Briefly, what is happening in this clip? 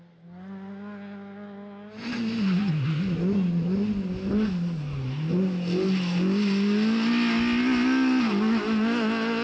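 Rally car engines at full throttle: a Renault Mégane Maxi kit car's engine revving high and dropping repeatedly through downshifts and corners.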